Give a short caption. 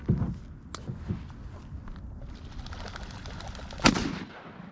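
Canoe being paddled: paddle strokes in the water with scattered knocks of the paddle against the hull.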